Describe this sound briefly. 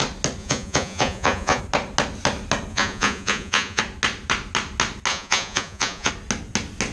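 Rubber mallet tapping a rubber T-molding transition strip down into its track, working along it from one end.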